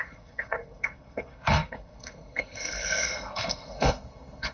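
Raw chicken fillets being handled and moved about on a wooden cutting board: soft wet taps and small clicks, two louder knocks about two seconds apart, and a brief rustle between them.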